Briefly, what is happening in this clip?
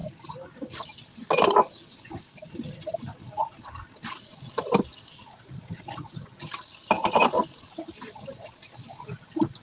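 Tap water running into a kitchen sink while glass mugs and drinking glasses are rinsed, the glass knocking and clinking against the sink and counter a handful of times.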